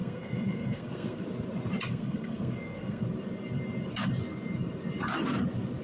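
Hydraulic crawler excavator running with a steady low engine rumble as its tracks climb steel loading ramps, with a few sharp knocks and a louder rasping burst near the end.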